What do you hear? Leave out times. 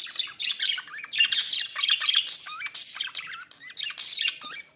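Budgerigars chattering continuously: a dense run of rapid chirps, squawks and clicks with only brief lulls.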